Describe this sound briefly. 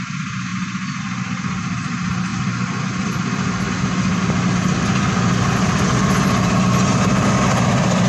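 Valtra N 154 tractor's diesel engine running under steady load while pulling an Amazone ADP seed drill combination, with the noise of the rotary harrow and packer roller working the soil.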